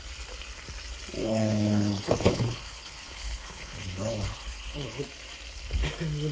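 Goose breast sizzling steadily in a nonstick frying pan, moved about with a utensil, with a sharp clack about two and a half seconds in. A short steady hum comes about one and a half seconds in, and brief voice sounds come near the end.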